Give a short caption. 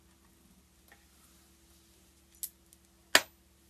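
Scattered sharp clicks and knocks of hands and tools on a diesel generator's starter motor as its last mounting bolt is taken out and the motor is worked loose.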